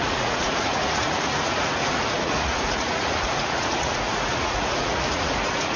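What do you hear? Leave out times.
Steady heavy rain falling, an even hiss with no break.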